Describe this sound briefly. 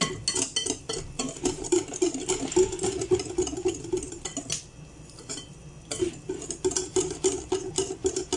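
Wire whisk beating pancake batter in a glass mixing bowl, its wires clicking rapidly against the glass.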